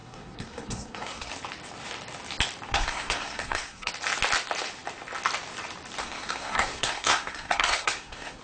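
Tape and foam wrapping being cut with scissors and pulled and peeled off a parcel by hand: a busy run of crackles, crinkles and small snaps, loudest in the middle.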